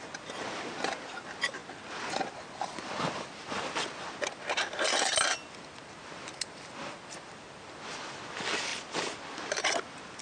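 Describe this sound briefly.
Metal camping mugs being handled and nested: clinks and scrapes.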